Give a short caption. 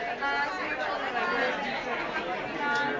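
Indistinct chatter of several people talking at once.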